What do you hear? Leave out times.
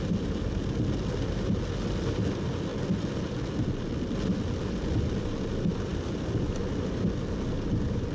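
Heavy rain beating on a moving car's roof and windscreen over steady low road and engine noise, heard from inside the car.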